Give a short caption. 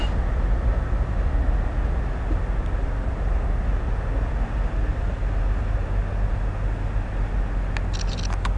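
Railway station ambience: a steady low rumble of diesel trains.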